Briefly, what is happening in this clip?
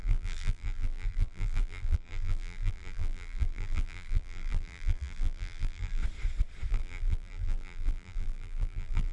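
A person running on pavement: a steady stride of footfalls with low thumps and rubbing from the hand-held camera jostling at each step.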